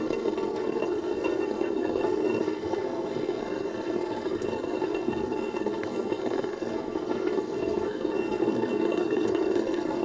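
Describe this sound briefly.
Thin stream of tap water running steadily from a kitchen faucet onto the drain basket of a stainless-steel sink.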